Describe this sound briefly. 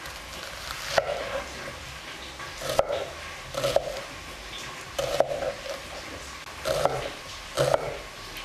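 Knife cutting through an onion onto a wooden cutting board.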